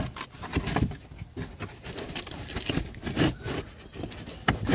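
Rustling, scraping and irregular knocks as a car trunk's carpeted lining and trim panel are pulled off by hand to get at the hybrid battery, with a louder knock near the end.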